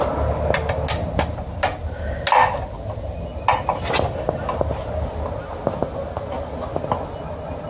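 Scattered light metallic clinks and taps of a bolt and hand tools against the engine block and aluminium adapter plate while a bolt is worked into place by hand, with one louder clink a little over two seconds in.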